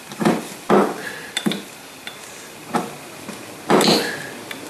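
Sharp metallic clicks and clacks from the action of an Iver Johnson Champion single-barrel break-open shotgun being cocked with an empty shell chambered, to test a freshly replaced ejector. About six separate clicks, the loudest a ringing clack about four seconds in.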